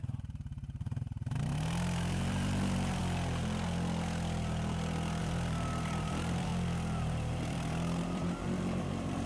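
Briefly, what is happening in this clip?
CFMoto 500 ATV's single-cylinder engine revving hard and held at high revs while its wheels spin in deep mud without grip, the machine stuck.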